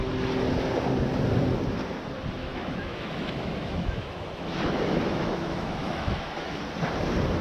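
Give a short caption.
Small ocean surf breaking and washing up on a sandy beach, swelling several times, with wind buffeting the microphone.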